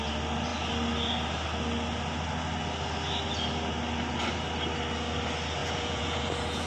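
Link-Belt Sumitomo LS-3400 long-reach excavator's diesel engine running steadily under load while the arm lifts a bucket of mud from the river, with a constant low hum and a light knock about four seconds in.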